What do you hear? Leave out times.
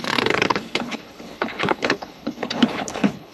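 Bungee cords being stretched and hooked around a plastic drawer unit: a run of irregular clicks and knocks from the hooks and plastic.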